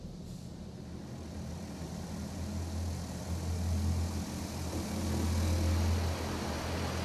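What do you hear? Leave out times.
A Mark VII ChoiceWash XT touchless car wash heard from inside the car.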